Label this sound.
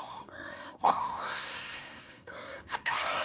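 blowing straw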